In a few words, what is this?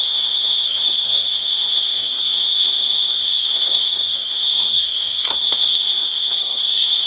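cricket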